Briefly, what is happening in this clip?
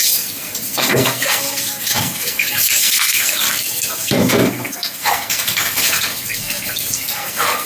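Water poured over a wet Labrador's back, splashing down onto a tiled floor in several separate pours.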